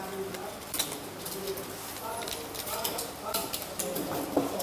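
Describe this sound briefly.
Indistinct background chatter of people talking, with a few light clicks and knocks.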